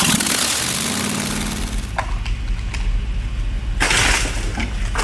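An engine running steadily with a low hum. It starts about a second in, after a loud burst of noise, and sharp bursts of hiss come over it about three and a half seconds in and again near the end.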